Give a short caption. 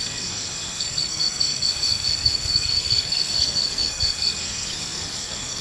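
Insects chirping.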